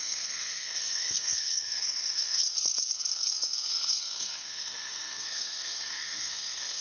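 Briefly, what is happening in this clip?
Teeth cleaning at the dentist: an ultrasonic scaler's thin, steady high whine with a loud hiss of water spray and suction in the mouth.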